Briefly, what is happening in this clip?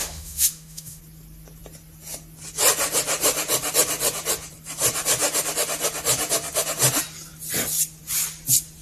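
Fine 20-teeth-per-inch rip saw cutting shallow kerfs into the edge of a wooden board with a gentle touch.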